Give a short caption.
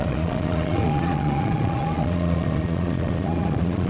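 Traffic at a railway level crossing: a steady low rumble of the train's tail passing and a crowd of motorcycle engines running as they move off across the tracks.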